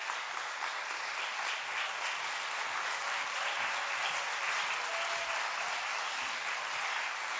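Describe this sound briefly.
Concert hall audience applauding steadily.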